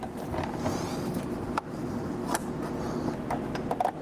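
A steady mechanical running noise, with a couple of sharp clicks partway through.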